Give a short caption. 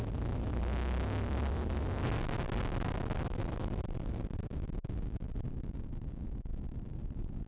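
Classroom audio slowed about sixteen times and bass-boosted until it clips: a loud, continuous low rumble, with a few brief surges of hiss.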